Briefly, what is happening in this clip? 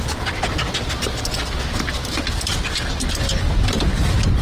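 A detection dog clambering about inside a van's cab while searching: quick clicks, scuffs and scrabbles of its claws and paws on the seats and trim.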